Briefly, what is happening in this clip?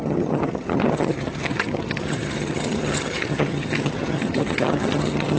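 A bicycle being ridden, with wind buffeting the microphone, tyre noise and small rattles and clicks.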